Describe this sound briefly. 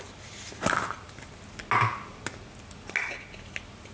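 A small plastic slime container being handled and opened: four sharp clicks and knocks of plastic.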